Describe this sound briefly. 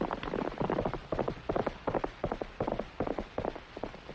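Horses galloping on a dirt trail.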